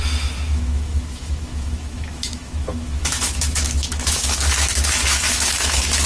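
Jjajang instant noodles sizzling in a wide pan as the sauce reduces over a portable gas stove. The sizzle swells near the start and again through the second half, over a steady low rumble.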